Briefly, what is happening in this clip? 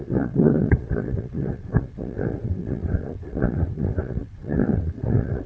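Hands cupping and rubbing over the silicone ears of a binaural microphone.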